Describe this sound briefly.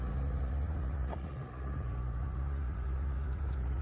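Diesel engine of a Komatsu bulldozer running steadily.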